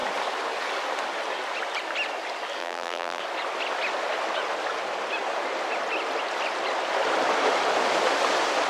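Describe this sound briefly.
Sea waves washing on a shore, rising and falling in slow swells.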